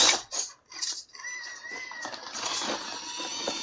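Axial AX24 RC rock crawler with a Micro Komodo motor climbing over crumpled sheeting: a few short crinkling scrapes in the first second, then a thin, high whine from the motor and gears that sets in after about a second and holds steady.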